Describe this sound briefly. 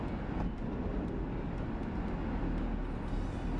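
Steady loud rushing noise with a low rumble, from a running vehicle.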